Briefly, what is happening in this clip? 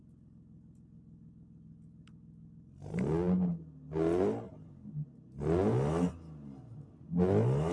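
BMW E34 524td's 2.4-litre turbodiesel straight-six starting up with a short burst of revs and settling into a steady idle.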